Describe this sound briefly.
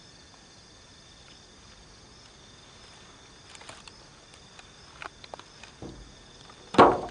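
Night insects such as crickets trilling steadily in several high pitches.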